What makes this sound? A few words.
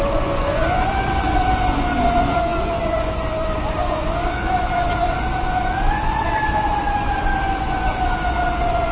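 siren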